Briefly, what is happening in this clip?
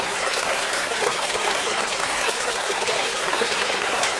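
Steady, even rush of running water, like a stream or small waterfall, unchanging throughout.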